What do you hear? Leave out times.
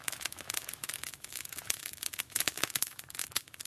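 Small wood campfire crackling, with frequent sharp pops and snaps throughout.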